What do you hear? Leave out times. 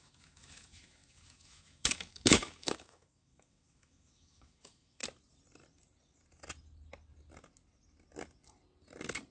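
Sticks and logs being handled and set in place to build a fire reflector: irregular wooden knocks, cracks and crunching.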